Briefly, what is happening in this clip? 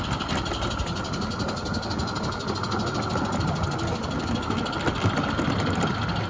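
Roundhouse Katie live-steam garden railway locomotive running slowly: a steady hiss of steam with a fast, even beat over it, and the rumble of small wheels on the track.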